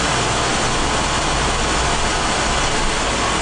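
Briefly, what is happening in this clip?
Reusable pet-hair roller worked back and forth over a fabric sofa, making runs of quick clicking, rasping strokes.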